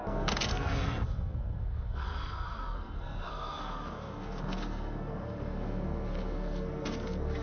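A man's harsh, gasping breaths and strained grunts in a struggle as he is pinned down with a hand crushing his chest, over a low rumble. A steady low tone comes in about five and a half seconds in.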